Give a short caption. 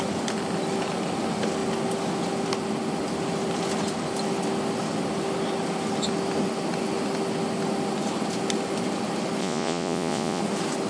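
Steady cabin noise of an Airbus A321-214 taxiing, heard from inside the cabin: the CFM56 engines' low rumble at taxi power with a constant, unchanging hum.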